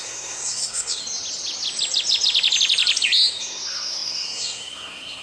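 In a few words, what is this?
bird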